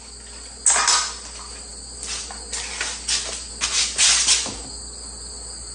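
Circular saw being handled while its cutting depth is set: a sharp clack about half a second in, then a run of short clicks and scrapes, over a faint steady high-pitched background tone.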